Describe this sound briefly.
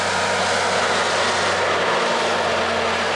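A diesel-hauled passenger train approaches and passes.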